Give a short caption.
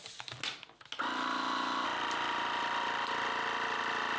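Plastic bags crinkling.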